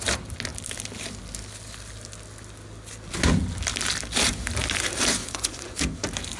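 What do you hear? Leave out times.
A large mass of glossy slime mixed with small beads being kneaded and pulled apart by hand: sticky crackling and small pops, with a few sharper pops.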